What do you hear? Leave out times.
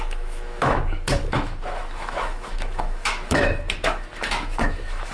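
A lump of soft throwing clay being wedged by hand on a table: irregular pats, presses and slaps of the clay against the tabletop.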